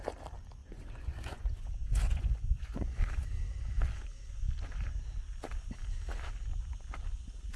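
Footsteps of a person walking over dry grass and bare earth, an uneven series of soft scuffs and crunches, with a low rumble underneath.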